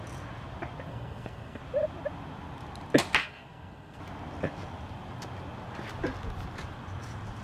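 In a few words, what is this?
toy gun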